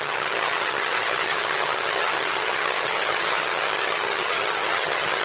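Steady rushing of flowing water, an even hiss with no separate events.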